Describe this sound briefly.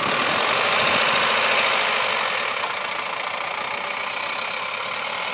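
Engines of stopped light trucks idling steadily.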